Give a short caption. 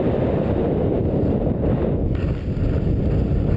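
Wind rushing over a chest-mounted GoPro's microphone while skis run and scrape over packed snow.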